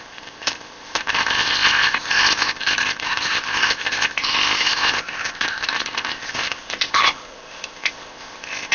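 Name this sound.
gasket scraper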